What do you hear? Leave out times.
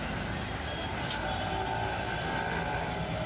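Steady low rumble of street traffic and bustle.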